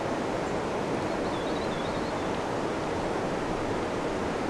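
Shallow river water running over stones, a steady rushing close to the microphone.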